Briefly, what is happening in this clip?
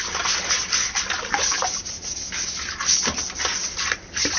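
A toilet brush scrubbing and swishing in the water of a sump pit, scouring iron ochre off the submersible pump and its pipes, with small splashes and scrapes in uneven spells.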